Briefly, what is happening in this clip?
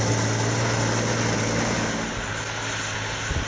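John Deere 8420 tractor's six-cylinder diesel, chip-tuned to about 300 hp, running steadily under heavy load while it pulls a Horsch Tiger cultivator at full working depth up a slope.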